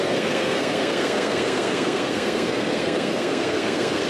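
Ocean surf breaking and washing over the sand in a steady, unbroken rush.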